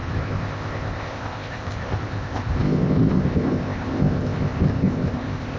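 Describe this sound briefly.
Steady rain falling on a wet street during a thunderstorm, with rolling thunder rumbling low several times, swelling and fading.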